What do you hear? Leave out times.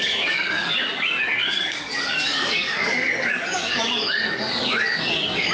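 White-rumped shamas singing: a rapid, unbroken stream of short whistled sweeps and harsh chattering notes, several birds overlapping.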